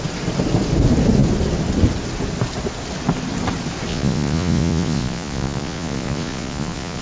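Steady rain with low rolls of thunder, swelling about half a second in and again around four and a half seconds in, and a few sharp drips in between.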